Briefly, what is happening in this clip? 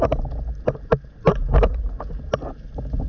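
Underwater action-camera sound of a diver moving.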